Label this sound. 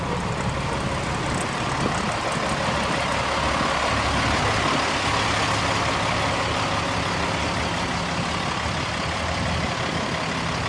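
diesel engine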